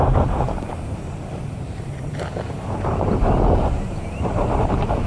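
Chevrolet Silverado ZR2 Bison pickup's engine running under light throttle as it creeps up a loose gravel and rock hill in two-wheel drive, with wind buffeting the microphone.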